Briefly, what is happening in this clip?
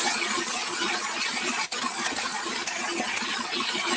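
A strong water jet from a hose spraying against a tractor's wheel and body and splashing onto the ground, a steady hiss, with an engine running steadily underneath.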